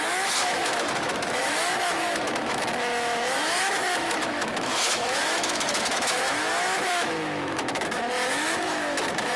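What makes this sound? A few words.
car engine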